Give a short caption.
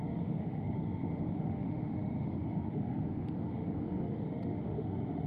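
Steady low rumble of the general cargo ship Arklow Racer's engines and machinery as it passes, with a faint steady high hum.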